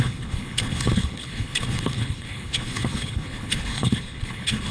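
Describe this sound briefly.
Cross-country skiing in classic tracks: poles planting in firm snow in a steady rhythm of sharp crunches, with the skis swishing along the groomed tracks between strokes.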